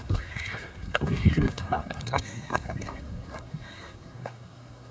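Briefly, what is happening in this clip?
Two cats squaring off for a fight.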